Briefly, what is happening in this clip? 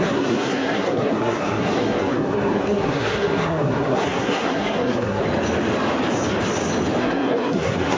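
Double-stack intermodal container well cars of a freight train rolling past at speed: a steady loud rumble and clatter of steel wheels over the rail joints, with brief high wheel squeals here and there.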